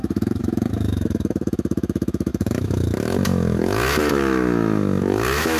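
Yamaha MT-15's 155 cc single-cylinder engine running through an aftermarket SC Project silencer: it idles with an even pulse, then is revved twice from about two and a half seconds in, each rev climbing and falling back.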